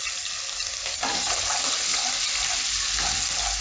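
Chopped green chillies sizzling in hot sesame oil with cumin seeds in a kadai: a steady frying hiss as a tadka is tempered. A light knock about a second in.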